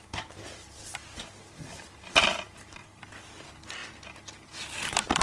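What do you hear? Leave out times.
A plastic DVD case being handled and turned over: irregular crinkling, rustling and sharp clicks.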